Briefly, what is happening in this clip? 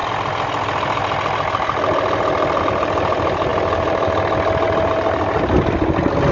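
Hino J08C six-cylinder truck diesel running at idle on its test start after a replacement air compressor and the injection pump were fitted, checked for sound and timing.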